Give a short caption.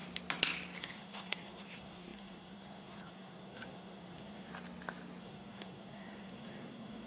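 Plastic snap-on lid of a Play-Doh tub being pried off.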